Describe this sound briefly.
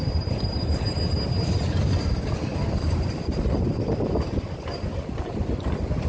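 Modern articulated low-floor street tram passing close by on its rails.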